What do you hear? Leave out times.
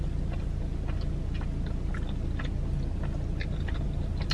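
A person chewing food with the mouth closed: soft, scattered mouth clicks and small wet chewing sounds, over a steady low hum inside a car.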